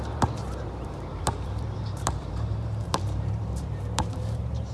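A basketball being dribbled on an outdoor concrete court, six bounces at about one a second, over a steady low rumble.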